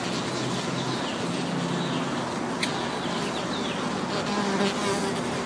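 Black bumblebee buzzing faintly in flight, a low wing hum that comes and goes as it moves among the flowers. A single sharp click about three seconds in.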